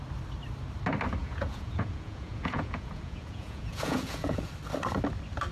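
Hollow plastic knocks and clicks of 2-inch PVC pipe and fittings being handled and pushed together, the loudest about a second in, with a short scraping rub about four seconds in.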